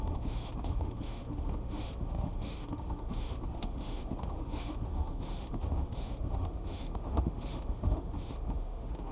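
Windshield cut-out winch pulling its cutting line through the urethane bead, a steady low rumble with a regular high rasp about twice a second as the line saws through the glue.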